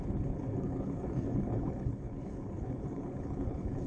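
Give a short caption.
Riding noise of a bicycle on a paved path: wind rushing over the bike-mounted camera's microphone, with tyre rumble underneath.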